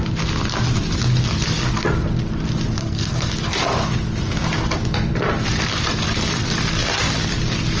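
Plastic bubble wrap crinkling and rustling as it is pulled apart by hand. The crackles come irregularly, the loudest about three and a half seconds in.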